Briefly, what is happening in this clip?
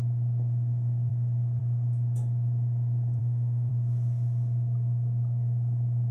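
A loud, steady low hum on one unchanging pitch.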